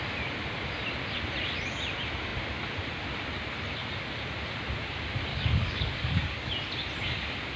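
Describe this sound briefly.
Steady riverside ambience.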